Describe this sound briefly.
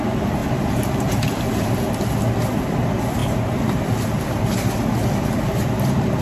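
Steady low background rumble, with scattered faint ticks and rustles as flower stems and leaves are handled.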